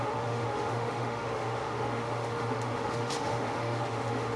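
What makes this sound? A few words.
simmering pot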